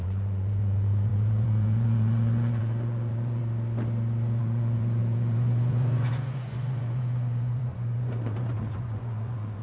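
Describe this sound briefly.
Turbocharged car engine heard from inside the cabin while driving.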